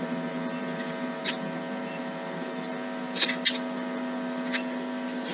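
Steady electrical mains hum, a low buzz with a stack of even overtones, picked up on the recording. Two short sharp clicks come about three seconds in, a quarter of a second apart.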